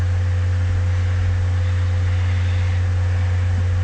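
A steady low hum with an even hiss over it, constant throughout, with no other event.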